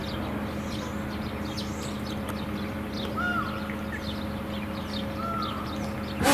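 Small birds chirping over a steady low hum, with two short arched whistled calls in the middle and one loud harsh call, like a crow's caw, near the end.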